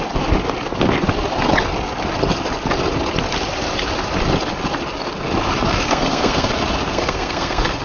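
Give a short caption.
Wind rushing over the microphone and running noise from a Sur-Ron electric dirt bike in motion, broken by frequent short knocks.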